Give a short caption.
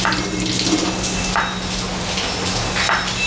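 Kitchen knife slicing peeled potatoes thin on a wooden cutting board.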